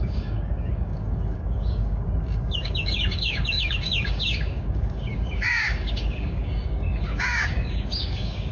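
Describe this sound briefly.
Several wild birds calling.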